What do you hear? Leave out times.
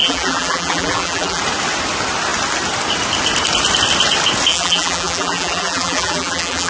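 Steady rain falling on dense leafy foliage, a fine even hiss with patters of drops.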